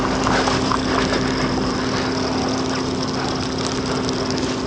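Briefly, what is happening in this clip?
A steady low motor hum holding one pitch, over light background noise, with a couple of faint ticks.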